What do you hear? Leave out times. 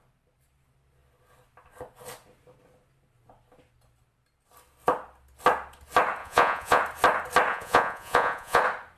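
Kitchen knife chopping carrots on a wooden cutting board in runs of sharp, even knocks.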